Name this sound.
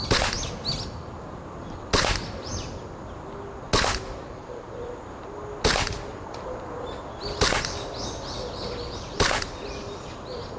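airsoft pistol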